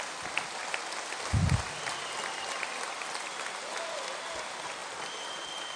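Crowd applauding, a steady patter of clapping heard at some distance, with one short low thump about one and a half seconds in.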